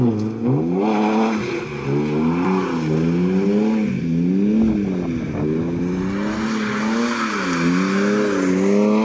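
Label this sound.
car engine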